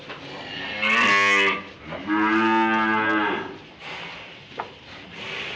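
A cow mooing twice, the second call longer, as it is held by the head while a rope is fitted through its nose.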